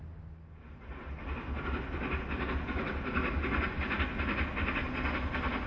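Steam locomotive 3237, a NSW C32 class 4-6-0, working as it hauls its train, its exhaust beating in a fast, even rhythm over a low rumble, louder from about half a second in.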